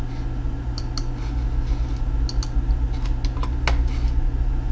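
Scattered light clicks of a computer mouse, a dozen or so, some in quick pairs, over a steady low electrical hum.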